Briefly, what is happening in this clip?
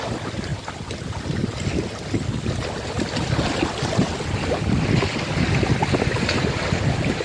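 Wind buffeting the microphone, with sea waves washing against rocks.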